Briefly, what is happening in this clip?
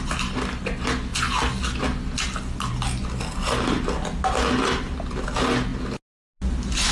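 Shaved ice being crunched and chewed in the mouth, a dense run of short crisp crunches, with a spoon scraping through the ice in the bowl.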